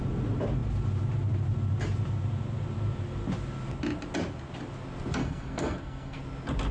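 A train: a steady low hum that eases off about three and a half seconds in, with a run of sharp knocks and clunks, the loudest in the second half.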